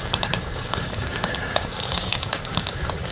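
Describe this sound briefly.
Meat frying in a pan over a burning Swedish log stove: soft, irregular pops and crackles of sizzling fat and burning wood while the meat is stirred with a wooden spoon.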